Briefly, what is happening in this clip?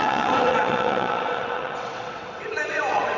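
Badminton players talking and calling out to each other, with a few sharp cracks of rackets hitting the shuttlecock scattered through.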